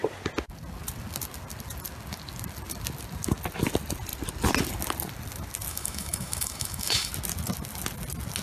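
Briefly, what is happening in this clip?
Wood campfire crackling, with a pine-pitch stick burning in it.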